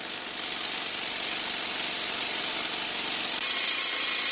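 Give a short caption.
Rock drill hammering steadily.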